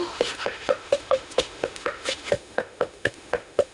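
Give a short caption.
Wooden pestle pounding in an earthenware mortar.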